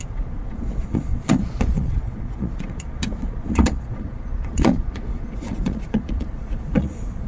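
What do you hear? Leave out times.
Jaguar X-Type door latch, handle and linkage rods worked by hand with the door card off, giving repeated irregular clicks and clacks as the latch is tried for release.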